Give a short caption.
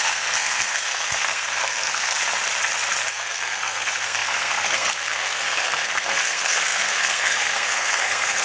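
Wet gongura (sorrel) leaves sizzling and crackling loudly and steadily as they are dropped into hot oil over a fried tempering in a pan.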